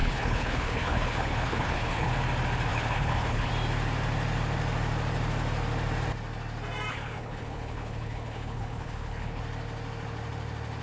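Heavy tipper truck's diesel engine running steadily with a deep hum, just after starting up. About six seconds in it drops somewhat in level, and a brief high-pitched tone sounds soon after.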